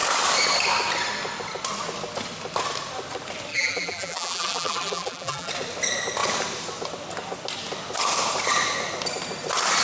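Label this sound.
badminton racket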